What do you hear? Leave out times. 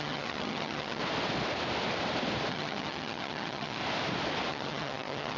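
Steady rush of a muddy post-fire flash flood (debris flow) pouring down a steep streambed, with boulders rolling along the bed under the water.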